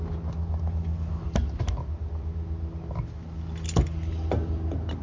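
Light metal clicks and knocks of a steel C-clamp being handled and set down on a milling machine's slotted table to test-fit a freshly milled notch, the loudest knock about three and a half seconds in. A steady low hum runs underneath.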